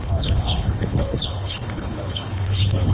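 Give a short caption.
A squirrel chewing and crunching a crispy sprouted almond close up, with fine crackly clicks.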